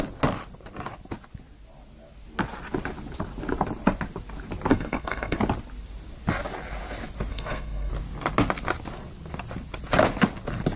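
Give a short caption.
Fingers pushing in and tearing open a perforated cardboard advent calendar door.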